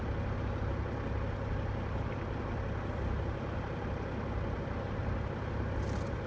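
Tri-axle dump truck's diesel engine running, heard inside the cab as a steady low drone with an even rush of cab noise over it. A brief light click about six seconds in.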